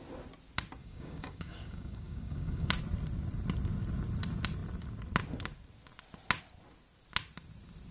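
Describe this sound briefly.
Small wood fire of split kindling catching on a bed of embers, with sharp crackles and pops scattered through.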